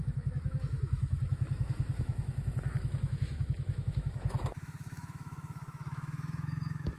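Motor scooter engine running with an even low throb. A little under five seconds in it changes abruptly to a quieter throb of the same kind, and the sound cuts off dead near the end.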